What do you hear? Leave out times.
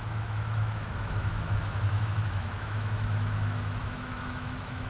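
Steady low rumble and hiss of riding noise picked up by a bicycle-mounted action camera: wind over the camera and tyres rolling on a concrete path, with road traffic mixed in.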